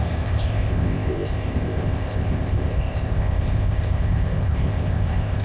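Several Detroit Diesel two-stroke truck engines idling together, a steady low drone.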